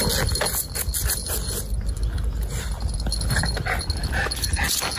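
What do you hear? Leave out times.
A dog panting and moving about, with irregular taps and clicks.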